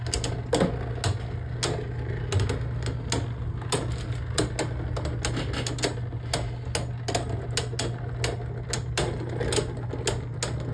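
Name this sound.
spinning top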